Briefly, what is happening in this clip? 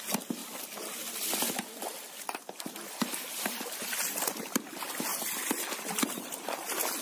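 Shallow river water splashing and sloshing around people wading and turning over rocks by hand, with many short, irregular knocks.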